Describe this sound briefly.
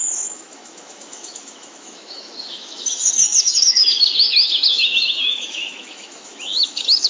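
Songbirds singing.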